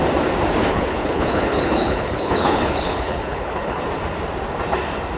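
Keisei 3300 series electric train running away into the distance, its wheels clattering over the rail joints as the sound slowly fades. A faint, thin, high squeal from the wheels comes and goes about one and a half to two and a half seconds in.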